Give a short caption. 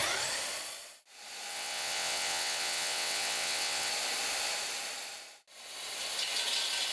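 Rig-mounted diamond core drill motor switched on and running steadily with a hissing whine, its 350 mm core bit turning in the lowest gear.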